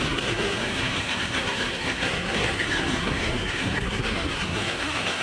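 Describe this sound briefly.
Small engine running steadily under load, driving the steel rollers of a sugarcane juice press as cane is fed through.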